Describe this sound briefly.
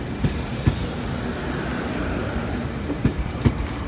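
JR Kyushu 787 series electric express train departing, its cars rolling past close by with wheels clicking over rail joints amid a steady rumble.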